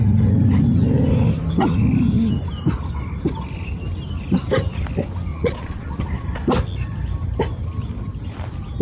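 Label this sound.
dog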